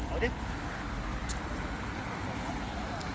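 Steady road traffic noise from a busy multi-lane city road, with most of its energy low down.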